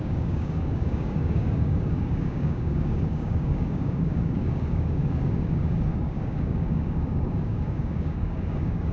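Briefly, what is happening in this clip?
Steady low rumble of road and engine noise inside a moving car's cabin.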